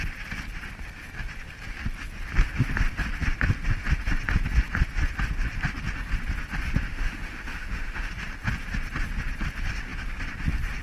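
Handling noise of a GoPro Hero 3 strapped to a dog's harness as the dog moves over rocky ground: irregular bumps and knocks of the camera being jostled over a steady hiss.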